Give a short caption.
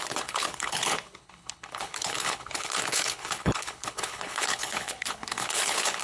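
A foil-lined plastic bag of Pufak corn puffs crinkling and rustling in the hands as it is opened and a puff is pulled out. The crinkling comes in runs.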